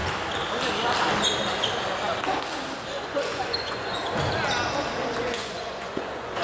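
Table tennis balls clicking off bats and table in a rally, with short ringing pings, over a steady murmur of voices in a reverberant sports hall.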